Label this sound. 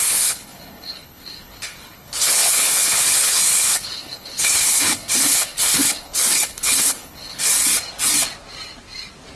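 spray paint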